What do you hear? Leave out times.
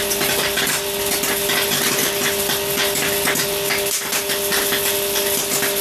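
High-voltage arcs from a microwave oven transformer crackling and sizzling through a plasma TV panel.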